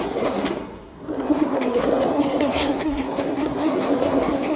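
Brushless motor driving one 3D-printed tank tread of an electric skateboard: a steady hum with a run of clicks from the tread. It cuts out briefly about a second in, then runs on.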